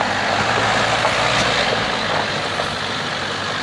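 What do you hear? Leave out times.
Dacia Duster with snow chains on its rear wheels driving up a stony dirt track, its engine running under load over the crunch of chains and tyres on gravel.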